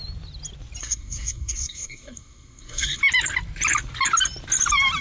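African wild dogs giving high-pitched twittering calls: faint at first, then a loud, rapid string of chirps from about two and a half seconds in, the excited social twitter of the pack.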